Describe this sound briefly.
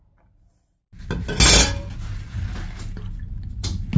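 Hand scrubbing of rust off a small steel plate: several runs of back-and-forth rubbing strokes with short pauses between them.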